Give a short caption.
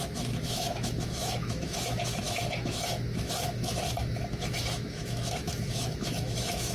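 A hand carving tool scraping and shaving the wall of a paraffin wax lantern in many short, irregular strokes, with a steady low hum underneath.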